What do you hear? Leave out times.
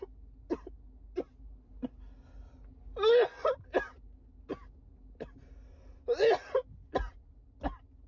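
A man coughing hard in repeated fits of several coughs each after a long 'blinker' draw on a THC disposable vape.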